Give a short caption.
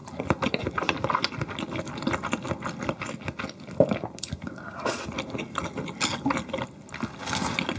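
Close-miked eating sounds: a person chewing.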